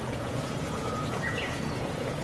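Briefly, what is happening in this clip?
Steady rush of running water.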